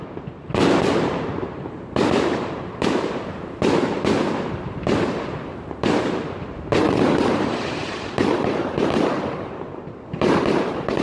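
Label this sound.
fireworks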